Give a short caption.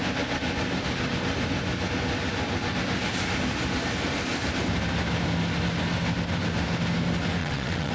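Interregio passenger coach running along the line, heard from inside.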